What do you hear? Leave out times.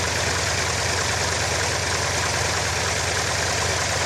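Flitzer biplane's piston engine idling steadily, with no change in speed.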